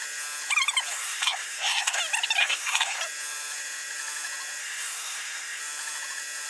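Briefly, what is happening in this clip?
Vertical milling machine running.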